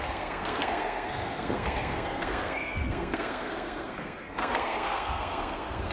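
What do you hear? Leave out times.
Squash rally: the ball struck by rackets and smacking off the court walls, a string of sharp, irregularly spaced knocks echoing in the enclosed court.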